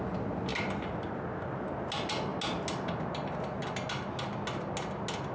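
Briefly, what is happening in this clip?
Socket ratchet clicking in quick runs as the bolts holding the bottom feet are driven into the generator's steel frame, between single sharp knocks of metal on metal.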